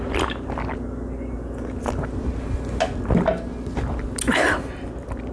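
A person drinking from a can and chewing fried catfish close to the microphone, with scattered clicks and knocks. A short, louder burst of noise comes about four and a half seconds in, over a steady low hum.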